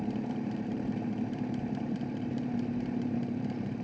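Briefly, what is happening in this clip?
Sun distributor tester's motor spinning a 1967 Oldsmobile 442 distributor: a steady mechanical hum as the tester is slowed toward 200 RPM.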